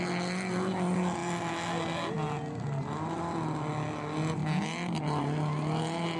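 Car engine revving hard and held at high revs as the car spins doughnuts on a dirt field, its pitch dipping and rising a little, with crowd voices underneath.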